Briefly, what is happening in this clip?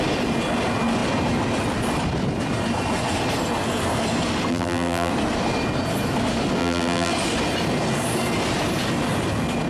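A freight train's cars rolling past steadily, with the clatter of wheels over the rails and a faint squeal of wheels against the rail.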